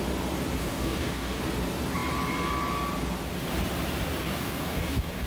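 Hwacheon Hi-Tech 450CL CNC lathe spindle turning a large round metal workpiece at about 500 RPM: a steady rushing machine noise, with a faint whine coming in for about a second around two seconds in.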